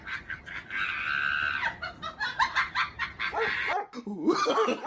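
Dogs yelping and snarling in a scuffle, with a long high squeal from about one to two seconds in.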